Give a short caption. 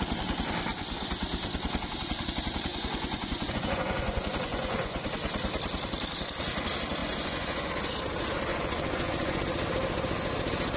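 Homemade circular sawmill running, its engine chugging steadily with a fast even pulse while the big blade rips lengthwise through an old teak log.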